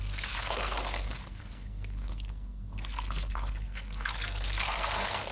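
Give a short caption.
Water-soaked, soapy sponges squeezed and wrung by rubber-gloved hands in a tub of sudsy water.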